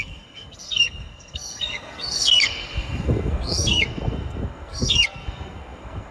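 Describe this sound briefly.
Wild bird calling.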